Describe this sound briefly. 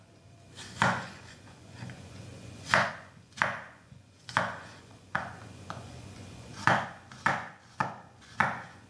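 Chef's knife slicing garlic cloves on a wooden cutting board.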